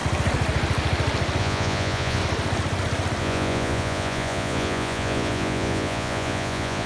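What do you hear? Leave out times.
Stream water rushing and splashing over rocks in shallow rapids: a steady, even rush of white water.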